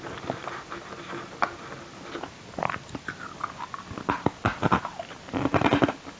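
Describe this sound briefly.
A person chewing crunchy food close to the microphone.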